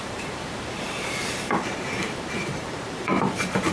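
Maple boards knocking against each other and the wooden tabletop as they are handled. There is a single knock about one and a half seconds in, then a louder clatter of several knocks about a second and a half later.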